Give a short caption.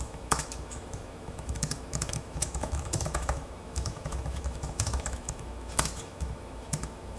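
Typing on a Xiaomi wireless Bluetooth keyboard with round keys: a quick, irregular run of light key clicks, with a few keystrokes sharper than the rest.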